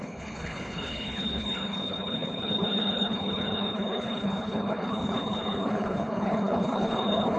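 Rhaetian Railway Ge 4/4 III electric locomotive and passenger coaches passing, the rumble growing louder as the train comes closer. A steady high wheel squeal sets in about half a second in and stops shortly before the end, from the wheels in the viaduct's tight curve.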